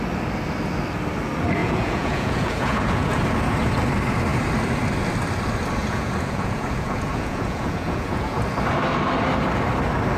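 Steady outdoor background rumble with no distinct events. It swells louder for about a second, roughly eight and a half seconds in, and then eases back.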